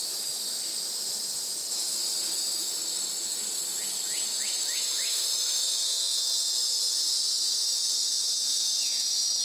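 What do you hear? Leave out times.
Steady high-pitched insect chorus of swamp insects trilling.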